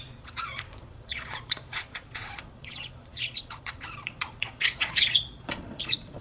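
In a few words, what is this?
budgerigar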